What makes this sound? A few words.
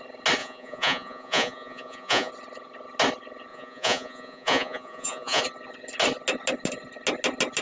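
hammer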